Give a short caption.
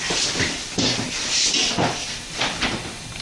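Irregular knocks, clatters and rustles of someone handling things at a refrigerator.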